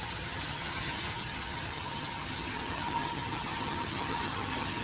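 A motor vehicle running steadily: a continuous low engine rumble under an even hiss of road or tyre noise.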